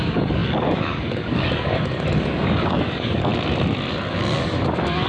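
Dirt bike engines racing on a motocross track, several at once, their pitch rising and falling as the riders open and close the throttle.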